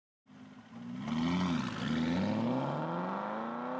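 Aston Martin V8 Vantage's 385-horsepower V8 engine accelerating hard, coming in suddenly about half a second in. Its pitch climbs, dips briefly about a second later, then climbs steadily again as the car pulls away.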